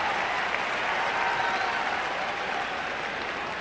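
Arena crowd applauding steadily, easing off slightly toward the end.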